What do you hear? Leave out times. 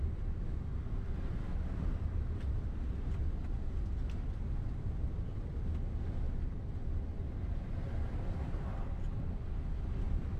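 Mercedes Actros truck's diesel engine and tyre noise heard from inside the cab at motorway cruising speed: a steady low drone.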